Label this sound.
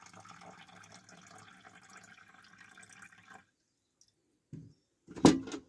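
pouring water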